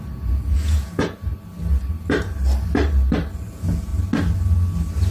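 Half a dozen sharp metallic clicks and taps, irregularly spaced, as hands handle a brass carbide lamp and turn its water-drip valve to shut off the water and starve the acetylene flame, over a steady low hum.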